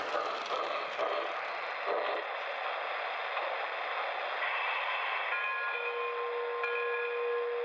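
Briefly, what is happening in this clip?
Model steam locomotive Wabash No. 700 running past on three-rail track, with steady wheel rumble and steam hiss.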